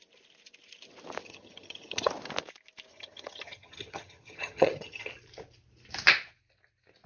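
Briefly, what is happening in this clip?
Alaskan Malamute chewing and tearing at raw beef ribs.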